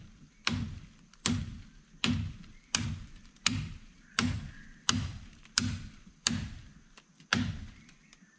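Machete hacking repeatedly into a green forked tree branch: about eleven sharp chopping knocks, roughly three every two seconds, stopping a bit before the end. The wood is hard and the blade is not cutting through easily.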